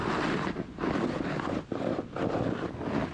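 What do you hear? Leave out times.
Snowboard riding down a powder run: a rushing swish of the board through snow that swells with each turn, mixed with wind buffeting the microphone.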